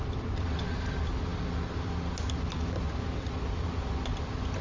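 A few small sharp clicks, the clearest about two and a half seconds in, as fingers press and flex a scored piece of fibreglass circuit board to snap it off, over a low steady hum.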